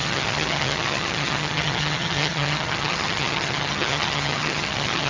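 Steady rain falling, an even hiss with no let-up.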